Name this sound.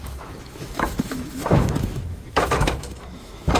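goats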